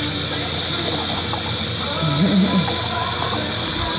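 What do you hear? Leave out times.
Bar glass rinser spraying water up into an upside-down pint glass pressed down onto it.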